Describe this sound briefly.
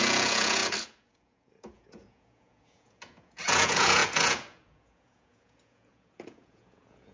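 A power wrench running bolts down into the radiator mounting, in two bursts.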